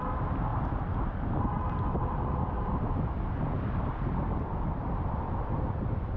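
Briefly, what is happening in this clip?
Steady road noise of a car driving through rain on wet roads.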